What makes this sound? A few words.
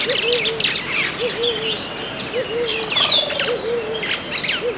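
birds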